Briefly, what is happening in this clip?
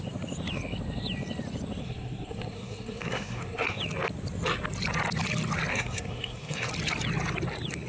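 A steady low engine hum runs throughout.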